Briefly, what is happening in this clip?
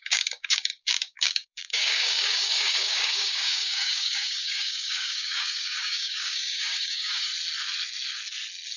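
Slime being squeezed and stretched by hand, crackling with rapid clicking pops as trapped air bursts.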